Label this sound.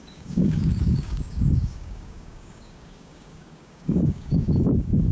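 compost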